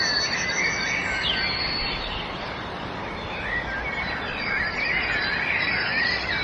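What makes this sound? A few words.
birds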